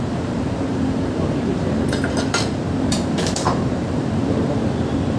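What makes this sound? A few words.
dishes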